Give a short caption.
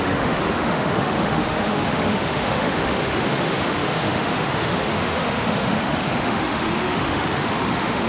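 A small waterfall of river water rushing and splashing over rocks close by: a loud, steady, even rush of water.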